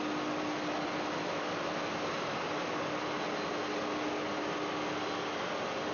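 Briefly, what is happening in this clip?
Steady drone of running pressroom machinery.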